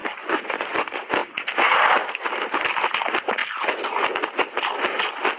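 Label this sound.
ice chewing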